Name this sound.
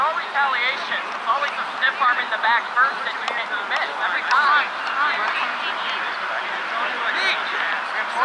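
voices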